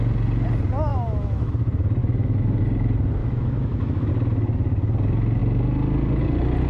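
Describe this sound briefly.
Quad ATV engine running steadily, heard up close from the rider's seat.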